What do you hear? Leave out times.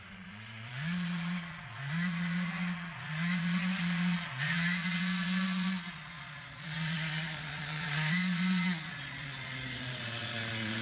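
A 1977 Suzuki RM125 dirt bike's single-cylinder two-stroke engine being ridden hard, revving up and dropping back over and over as it shifts and throttles.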